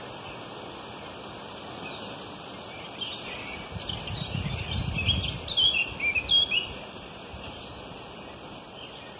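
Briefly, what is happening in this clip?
Small birds chirping and calling in the trees over a faint outdoor hiss.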